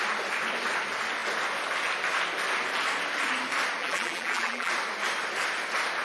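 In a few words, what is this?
audience applause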